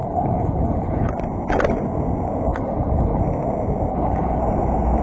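BMX bike rolling over pavement with wind on the microphone, a steady rumbling noise. About one and a half seconds in there is a loud, short rattling thump from the bike, and a single sharp click a second later.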